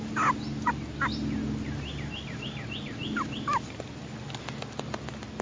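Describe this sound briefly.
Young Cavalier King Charles Spaniel puppies, about 25 days old, whimpering in many short, high squeaks that rise and fall in pitch.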